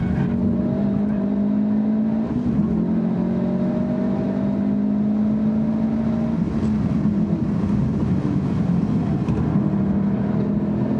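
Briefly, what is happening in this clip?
Subaru Impreza STI's 2.5-litre turbocharged flat-four, fitted with a Milltek exhaust, heard from inside the cabin under hard acceleration. Its pitch repeatedly climbs through the revs and drops back at each gear change or lift.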